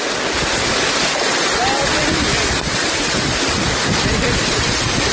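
Floodwater from a burst reservoir dam rushing and churning in a strong current over a flooded road, with wind buffeting the microphone in gusts.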